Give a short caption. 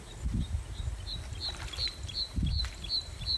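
Water sloshing and low thumps as a man wades through a shallow water-lily ditch picking lilies.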